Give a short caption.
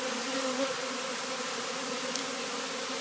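Mass of honey bees buzzing in a steady hum as the colony walks into a new hive, with several brief louder swells.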